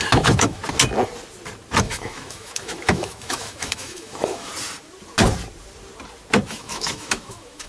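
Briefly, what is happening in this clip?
Plastic dash bezel of a Dodge Ram pickup being pushed and pressed into its clips: a series of separate sharp knocks and clicks.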